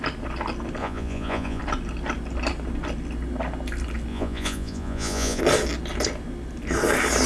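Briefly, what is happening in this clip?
Close-miked biting and chewing of skewered red fish cake in spicy sauce: soft wet mouth sounds and small clicks, with a few louder bursts.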